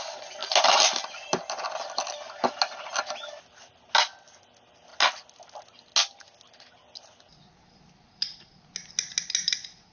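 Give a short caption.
Hands handling small metal tools and parts on a workbench: scattered clicks and taps.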